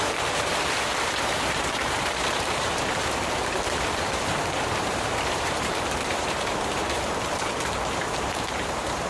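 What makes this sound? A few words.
rain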